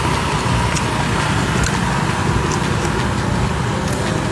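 Steady low rumble of background road traffic, with a few soft clicks from chewing close to a clip-on microphone.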